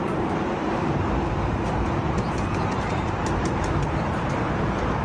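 Wind buffeting a phone's microphone in an open Ferris wheel gondola: a loud, steady rumble, with a few faint clicks.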